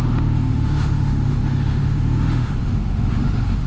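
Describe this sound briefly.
Motorcycle engine running at low speed as the bike rolls over rough grass.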